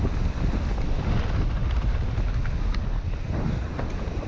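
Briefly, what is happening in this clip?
Dirt bike engine running under throttle, smothered by heavy wind buffeting and low rumble on the onboard microphone.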